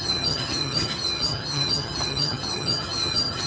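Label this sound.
model train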